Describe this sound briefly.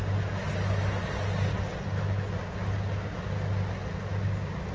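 Kubota DC-60 combine harvester's diesel engine running steadily under load while it harvests rice.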